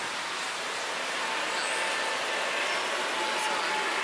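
Steady road traffic noise from cars moving and idling in an airport pickup lane, an even rush with a faint steady hum, growing slightly louder toward the end.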